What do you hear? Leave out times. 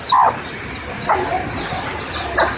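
A hen clucking softly while her chicks peep over and over. The chicks make quick, high, downward-sliding peeps and the hen gives short, lower clucks.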